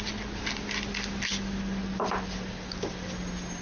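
Light clicks and metallic clinks from a small stainless-steel peanut lighter being turned in the fingers, its parts knocking together. One sharper click comes about a third of the way in and a pair of ringing knocks just past halfway, over a faint steady hum.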